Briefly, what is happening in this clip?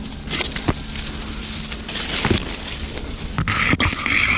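Handling noise of a man climbing a tree trunk: hands and body rubbing and scraping on bark and brushing through leaves and twigs, with scattered knocks.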